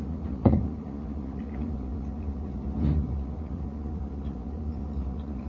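Rear-loading garbage truck's engine idling with a steady low hum, with two dull thumps at the hopper, about a second in and again about three seconds in.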